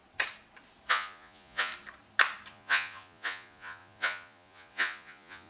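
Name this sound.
match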